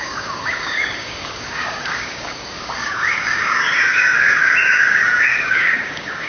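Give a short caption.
Birds chirping and calling in short quick notes over a steady faint high hum.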